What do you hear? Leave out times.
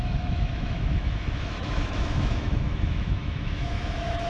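Tractor diesel engine idling steadily.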